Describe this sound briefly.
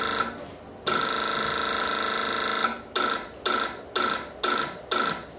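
Electric buzzer sounded over and over.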